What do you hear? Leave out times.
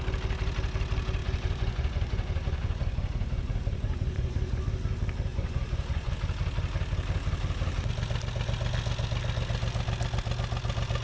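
UTB 445 tractor's four-cylinder diesel engine running under way with a steady, even chug.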